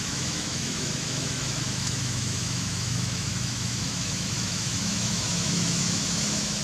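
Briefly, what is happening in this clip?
A steady low vehicle-engine hum that shifts a little in pitch, under an even hiss.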